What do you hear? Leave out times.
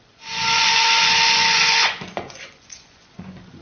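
Cordless drill/driver whirring in two short runs, backing a screw out of the drywall.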